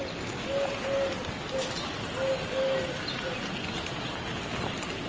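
A dove cooing faintly, a run of short, low coos, some in pairs, that stops about halfway through, over quiet outdoor background hiss.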